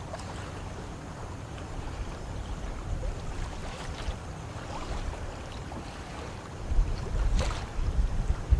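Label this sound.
wind noise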